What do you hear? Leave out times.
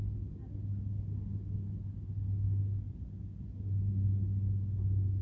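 Low droning hum of a motor, swelling and fading.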